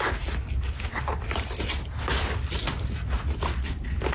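Nylon webbing of a G-Code battle belt and a plastic R2 carrier clip scraping and rustling in short, faint rasps as the clip is wiggled past the fabric hook inside the belt that it catches on.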